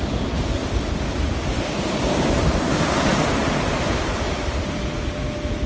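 Ocean surf breaking and washing up the beach, swelling louder a couple of seconds in, with wind buffeting the microphone.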